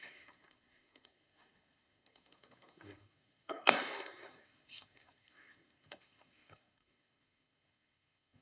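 Computer keyboard typing: scattered key clicks with a quick run of them about two seconds in, and a short louder noise about three and a half seconds in.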